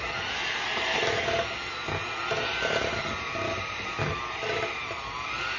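Old electric hand mixer running in a stainless steel bowl while beating flour into cookie dough, its motor whine wavering in pitch as the load changes. The beaters knock against the bowl now and then.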